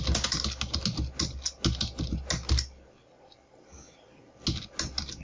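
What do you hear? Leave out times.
Computer keyboard typing.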